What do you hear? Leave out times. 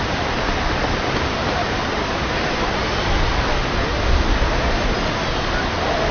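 Steady rush of white water pouring over a broad river weir.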